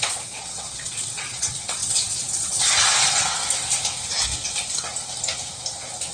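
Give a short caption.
Flour-and-egg-coated prawns deep-frying in hot oil: a steady sizzle with fine crackling.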